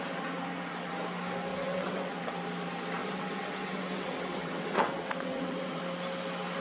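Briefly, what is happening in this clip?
Hydraulic excavators' diesel engines running with a steady drone.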